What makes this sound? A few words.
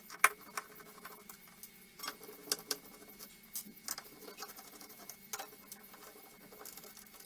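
keyboard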